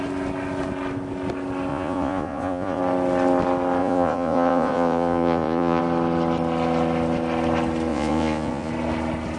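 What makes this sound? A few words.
engine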